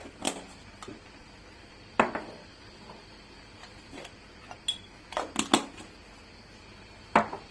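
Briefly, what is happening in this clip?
Kitchen utensil work during cooking: a few loud knocks in the first part.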